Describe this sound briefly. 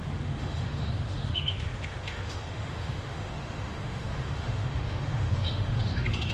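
Scattered short, high chirps of small birds over a steady low outdoor rumble like wind on the microphone.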